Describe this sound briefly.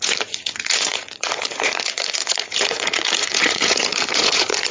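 Clear plastic piping bag crinkling and being pulled apart as it is peeled off a lump of glossy slime, with sticky crackles from the slime.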